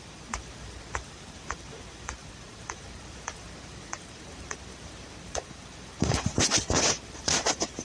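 Light clicks at an even pace, a little under two a second, then a cluster of louder knocks and rustling from a handheld phone being moved, loudest about seven and a half seconds in.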